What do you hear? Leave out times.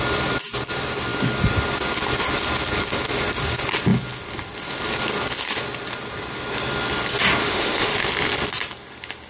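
Bubble wrap being torn open and pulled off a wrapped router: plastic crinkling and crackling.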